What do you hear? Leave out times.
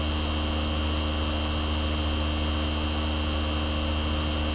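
Steady electrical hum, a deep drone with several fainter steady higher tones over it and a light hiss, unchanging throughout.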